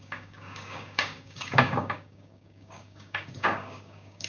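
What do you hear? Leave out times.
Small knife blade cutting into a hard bar of Lux soap, a quiet, irregular series of crisp scraping cracks as chips break off, about a dozen strokes.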